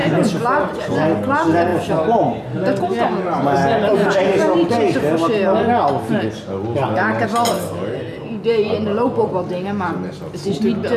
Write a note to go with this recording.
weekly Opuh Koffie / Open Coffee The Hague